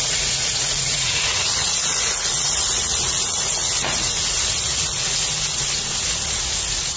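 Marinated pork belly strips sizzling in a little oil in a kawali, a steady high hiss as they sear until slightly charred. A single short click about four seconds in.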